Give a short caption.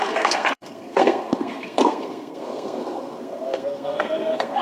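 Tennis rally.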